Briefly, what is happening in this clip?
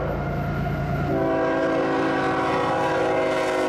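CSX double-stack intermodal freight train passing. The locomotive's horn sounds a short blast.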